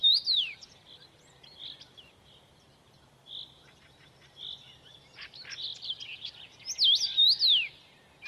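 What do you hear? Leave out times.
Male common rosefinch singing.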